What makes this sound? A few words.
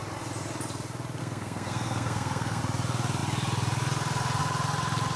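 vehicle engine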